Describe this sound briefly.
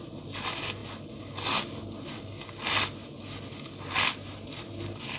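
Soapy yellow kitchen sponge squeezed and torn apart by gloved hands.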